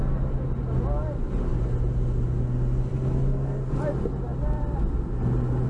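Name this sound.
car engine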